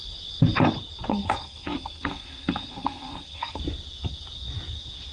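Plastic food containers, a plastic lid and spoons knocking and clicking on a table as food is served, the loudest knock about half a second in. A steady chorus of crickets chirps behind.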